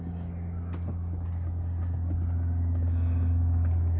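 A steady low hum that grows louder through the middle and then eases off, with a few faint clicks from a silicone insert being pressed into the plastic centre-console trim.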